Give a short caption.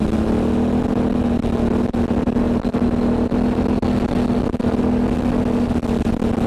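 ATV engine running steadily under throttle.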